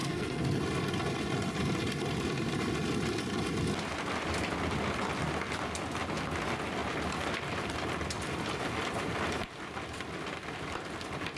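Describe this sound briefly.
Steady rain falling on roofs and a lawn.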